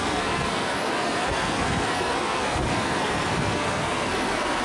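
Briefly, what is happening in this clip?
Shallow rocky stream rushing and babbling over boulders, a steady even flow.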